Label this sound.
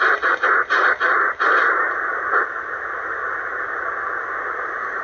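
radio static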